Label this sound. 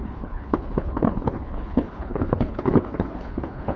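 fireworks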